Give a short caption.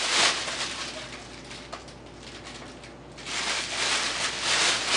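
A Tibetan Terrier puppy splashing and lapping at his water bowl while inside a fabric play tunnel, in noisy wet bursts.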